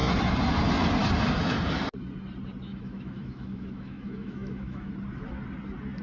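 Jet engine noise of a Boeing 787-9, its Rolls-Royce Trent 1000 engines, passing low overhead on final approach with gear down. The noise cuts off abruptly about two seconds in. It is followed by the quieter, steady rumble and low hum of a more distant airliner descending towards the runway.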